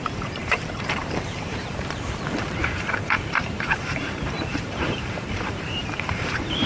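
Plastic drink bottle being handled and its cap screwed on: a few sharp plastic clicks, the loudest two close together about three seconds in. Faint high chirps later on.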